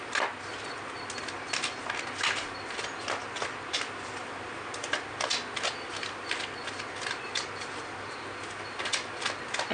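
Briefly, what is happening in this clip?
A tarot deck being shuffled by hand.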